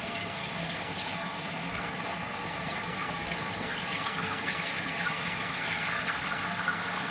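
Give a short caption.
Toilet fill valve running as water refills the tank after the supply is turned on: a steady rush of water that starts suddenly.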